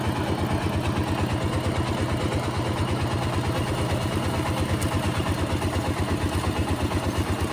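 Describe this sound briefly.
Small engine driving a sugarcane juice crusher, running steadily with a rapid, even thump.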